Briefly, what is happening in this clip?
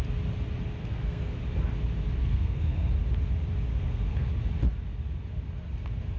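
Airliner cabin noise on the descent: the steady low rumble of the jet engines and airflow heard inside the cabin.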